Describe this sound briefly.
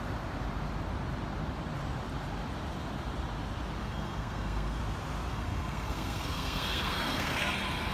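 Road traffic on a multi-lane city road.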